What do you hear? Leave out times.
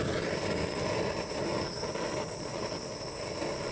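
Handheld gas blowtorch burning with a steady hiss as its flame heats a rusted nut to loosen it.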